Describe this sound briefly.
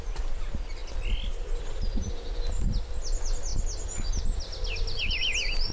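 Small songbirds chirping and trilling on and off.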